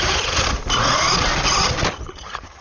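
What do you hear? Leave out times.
Traxxas E-Revo VXL RC truck's brushless electric motor whining up and down in repeated surges of throttle, with loud rushing noise, heard from a camera mounted on the truck.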